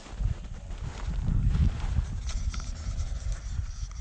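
Wind buffeting the microphone: an uneven low rumble that swells to its loudest in the middle.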